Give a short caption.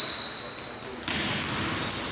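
Indoor basketball game: the ball bouncing on the wooden gym floor, sneakers squeaking in short high squeals, and players shouting, all echoing in the large hall.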